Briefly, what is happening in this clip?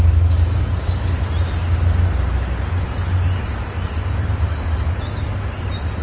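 City street ambience.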